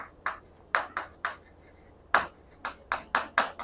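White chalk writing on a green chalkboard: a faint, uneven run of short taps and scrapes, one for each stroke as a line of joined-up handwriting goes on the board.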